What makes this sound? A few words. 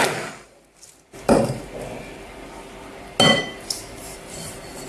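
blender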